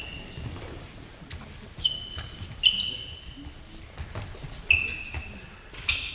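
Shoe soles squeaking on a sports hall's wooden floor as two sparring fighters step and pivot: about five short, high squeaks over soft footfalls.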